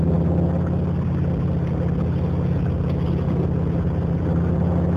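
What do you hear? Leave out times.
TVR Wedge's Rover V8 burbling on the move, heard from inside the car.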